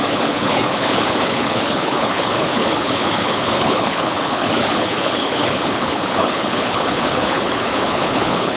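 Water cascading over rocks in a small waterfall or stream, a steady, loud rushing noise that cuts off suddenly at the very end.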